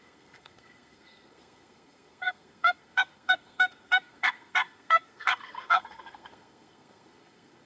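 Turkey yelping: a run of about eleven loud, evenly spaced notes, about three a second, trailing off in a quicker, softer rattle.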